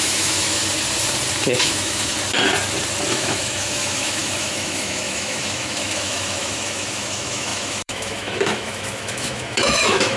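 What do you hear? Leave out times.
Raw roti sizzling in a dry nonstick wok with no oil: a steady hiss that slowly fades.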